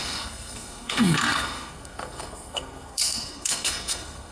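Aluminum prop pieces clinking and knocking as they are picked up and handled on a workbench, a few separate metallic knocks about a second in and again after three seconds.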